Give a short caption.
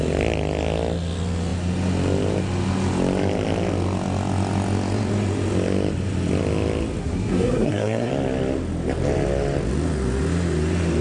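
BMW S1000RR's inline-four engine under way, running without its exhaust end can.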